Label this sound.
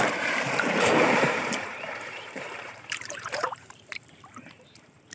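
water splashing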